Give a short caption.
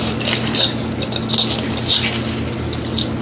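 Small hand file scraping in short, irregular strokes against a 3D-printed plastic ear cap coated in epoxy, cleaning out its centre hole. A steady low hum sits beneath.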